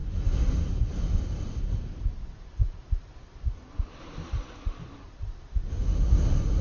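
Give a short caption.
A person's slow breathing.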